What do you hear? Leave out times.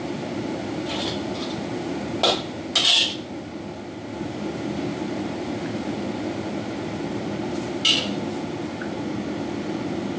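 A metal spatula scraping and clinking against a wok and a ceramic bowl as a braised dish is scooped out, in short separate strokes.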